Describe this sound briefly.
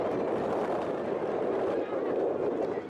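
Ambient sound from a lacrosse field during a stoppage: a steady murmur of many distant voices from players, benches and spectators.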